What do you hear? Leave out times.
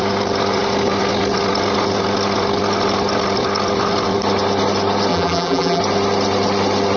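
Metal lathe running with a steady hum while its tool cuts an aluminium tube.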